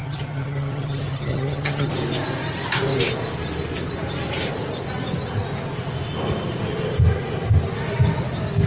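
Footsteps on a hard floor, four low thumps about half a second apart near the end, over a quiet background with faint birds chirping.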